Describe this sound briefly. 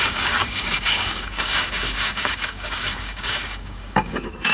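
A paper towel rubbing and wiping the metal housing and rim of an old car horn.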